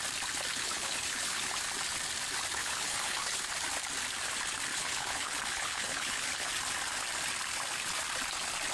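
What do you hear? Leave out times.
Pumped water gushing in a steady rush from a PVC outlet pipe and splashing down onto leaves and wet ground.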